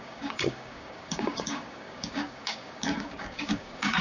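Scattered clicks of a computer mouse and keyboard, a few a second, with a louder cluster near the end.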